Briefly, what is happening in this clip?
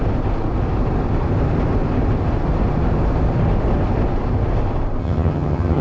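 Mazda MX-5's four-cylinder engine heard from inside the cabin under hard acceleration.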